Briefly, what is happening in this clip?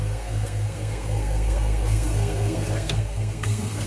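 Automatic breathing-filter assembly machine running: a steady low machine hum that pulses rapidly.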